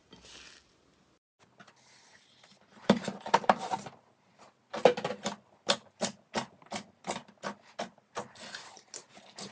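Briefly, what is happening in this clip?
Hands squeezing and kneading slime, with quick popping clicks and crackling as trapped air bursts and the slime stretches.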